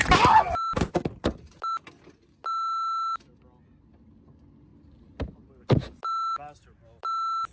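A loud, brief commotion in the first second as the iguana lunges and bites, followed by a few sharp knocks and then several censor bleeps, short steady beeps laid over swearing.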